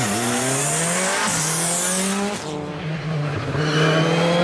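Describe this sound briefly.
Rally car engines at full throttle, the pitch climbing and dropping back with each quick gear change.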